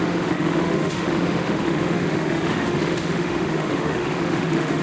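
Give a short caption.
Motor of a rattan pole sizing machine running steadily.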